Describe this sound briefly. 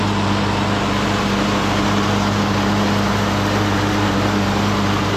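Craftsman LT2000 riding mower's engine running at a steady speed without surging, with its deck blades engaged while mulching leaves.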